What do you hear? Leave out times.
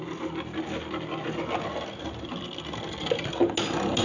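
Two Beyblade Burst spinning tops whirring steadily as they spin on the clear plastic stadium floor.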